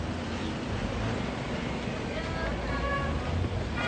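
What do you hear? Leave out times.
Town street ambience: a steady low rumble of traffic and vehicle engines.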